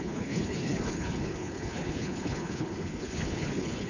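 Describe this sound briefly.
Freight train of hopper wagons rolling past close by, wheels running on the rails.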